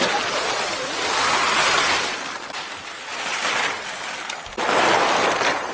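Green fabric cover rustling loudly as it is grabbed and bunched up close to the microphone. It comes as a noisy hiss that swells and eases, jumping up suddenly about four and a half seconds in.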